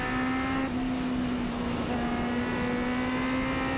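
Kawasaki Z800 inline-four motorcycle engine pulling under throttle on the road, its pitch rising slowly, with a short break about a second in, over wind rush.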